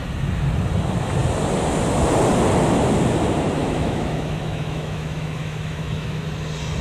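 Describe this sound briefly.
Loud jet noise from a landing Boeing 737-800's CFM56-7B turbofans as the airliner rolls out on the runway, a low rumble with two long swelling whooshes.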